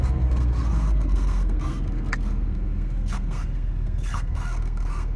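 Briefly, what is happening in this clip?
Tofaş car's four-cylinder engine running through a loud aftermarket 'aragaz' exhaust, heard from inside the cabin while driving slowly.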